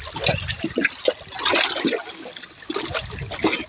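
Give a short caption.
Small lake waves lapping and splashing against the shoreline rocks, in irregular, uneven splashes.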